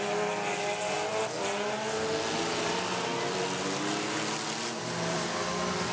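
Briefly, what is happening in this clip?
Several demolition derby cars' engines revving at once, their pitches rising and falling over one another, with scattered short knocks from cars hitting each other.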